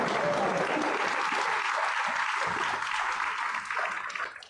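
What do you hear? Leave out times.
Audience applauding.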